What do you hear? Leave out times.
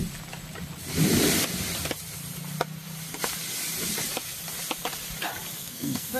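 Outdoor ambience of scattered sharp clicks and crackles over a low hum that comes and goes.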